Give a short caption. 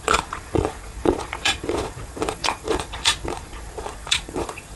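Biting into and chewing crisp raw green mango.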